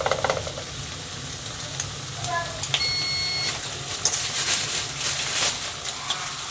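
Slices of ham sizzling in oil in a nonstick frying pan, a steady hiss with scattered crackles and pops.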